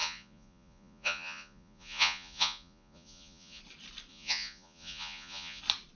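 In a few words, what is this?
spoon and bowl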